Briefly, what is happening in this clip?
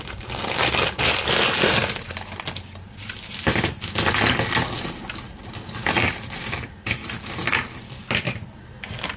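Metal key rings and resin keychain pendants clinking and jingling as they are set down one by one on paper: irregular clusters of light metallic chinks with short quiet gaps between.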